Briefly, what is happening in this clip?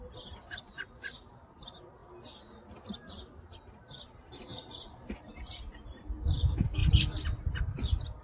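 Small birds chirping: many short, quick chirps repeated through the whole stretch.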